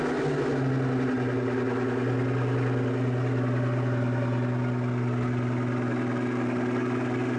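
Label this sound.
car engine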